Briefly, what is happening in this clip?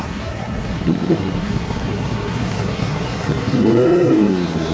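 Small- to mid-displacement motorcycle engine revving up and dropping back again and again as it is ridden in short bursts of acceleration and braking, over a steady noise haze.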